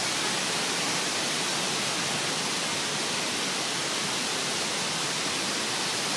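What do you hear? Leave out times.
Steady, even rush of flowing creek water, unbroken and without change in level.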